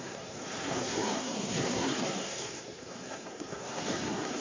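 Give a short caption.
Small waves washing up on a sandy beach.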